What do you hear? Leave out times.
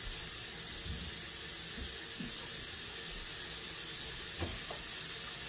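Kitchen tap running steadily into a stainless steel sink.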